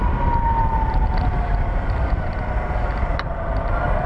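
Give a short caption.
2012 Zero S electric motorcycle's motor whining as it rides, the whine rising and falling in pitch with speed, over a steady low rumble of wind and road noise.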